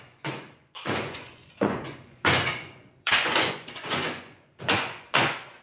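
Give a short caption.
A long metal bar striking and prying at a wooden ceiling being torn out.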